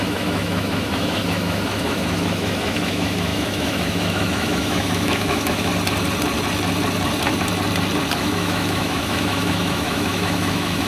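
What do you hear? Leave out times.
Motor-driven meat grinder running steadily with a constant hum, grinding ice cream through its auger and plate.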